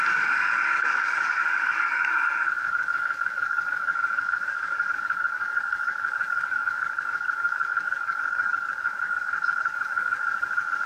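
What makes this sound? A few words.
motorcycle engine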